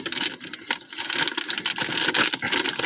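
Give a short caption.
A shipping package being cut and torn open with a knife, with irregular tearing, crinkling and scraping of the wrapping.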